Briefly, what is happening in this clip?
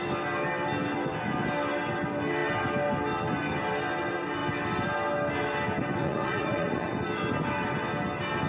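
Church bells of Paderborn Cathedral and the Marktkirche ringing together in a full peal, many bells of different pitches struck over and over and overlapping without a break.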